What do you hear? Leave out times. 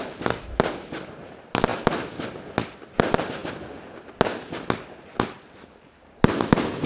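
Maxsem MC125 multi-shot firework cake (88 shots, 20, 25 and 30 mm calibre) firing a long rapid volley.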